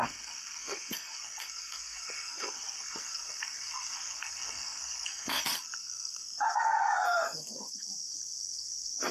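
A rooster crows once, a short call a little after six and a half seconds in that falls in pitch at the end, over a steady high chirring of insects. A few sharp clicks and taps come before it, the loudest about five and a half seconds in.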